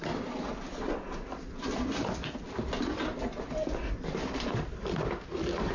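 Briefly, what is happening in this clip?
A cardboard box being slit open by hand and its flaps pulled back: faint scattered scrapes, rustles and light taps of cardboard.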